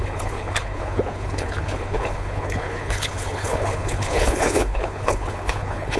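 A person slurping up thin noodles from a bowl of soup and chewing, with scattered wet clicks. There are two louder slurps, about three and about four and a half seconds in, over a steady low hum.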